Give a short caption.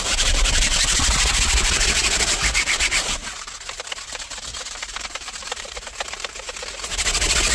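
Hand brush scrubbing a fabric van seat in quick back-and-forth strokes.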